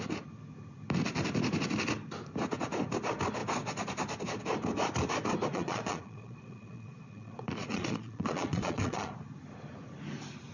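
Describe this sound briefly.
A stick of white chalk scratching and rubbing across a painted canvas in quick runs of short strokes, with pauses between the runs.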